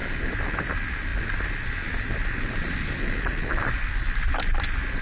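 Wind rushing over a helmet-mounted camera's microphone while a recumbent trike rolls along smooth pavement, giving a steady rushing noise with low rumble. A couple of sharp knocks come about four and a half seconds in.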